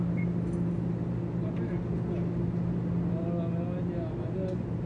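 Steady low hum of a standing TEMU2000 Puyuma electric train, its onboard equipment running while it waits at the platform.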